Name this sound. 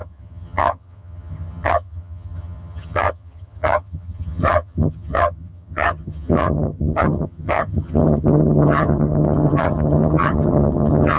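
dog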